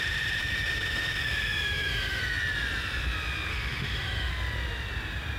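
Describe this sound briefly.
700-size radio-controlled helicopter's motor and rotor spinning down after landing.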